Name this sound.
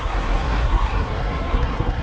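wind noise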